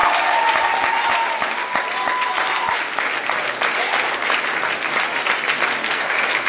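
Audience applauding steadily, with a held high note from the crowd fading out about two and a half seconds in.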